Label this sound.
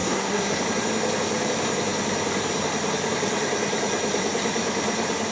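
washing machine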